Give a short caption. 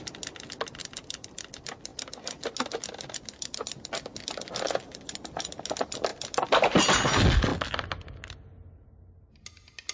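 Knitting needles clicking very fast and continuously, like rapid typing.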